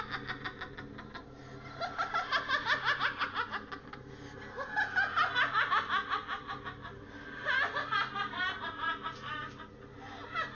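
Evil disembodied laughter in several bouts of quick, repeated voiced pulses, over a steady low hum.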